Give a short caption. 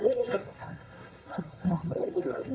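Domestic pigeons cooing: a run of low, repeated coos.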